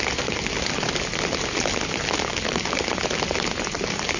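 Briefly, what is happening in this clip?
Steady rain falling.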